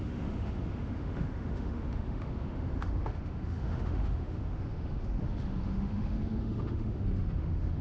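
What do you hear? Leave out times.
Steady low rumble of road traffic and wind on the microphone, heard while riding a bicycle.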